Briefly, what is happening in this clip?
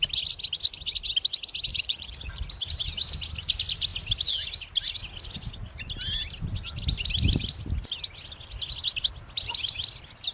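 European goldfinch singing: a long, rapid, tinkling run of twitters and trills with only brief pauses, over occasional low thuds.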